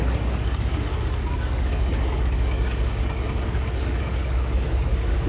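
An engine idling with a low, steady rumble.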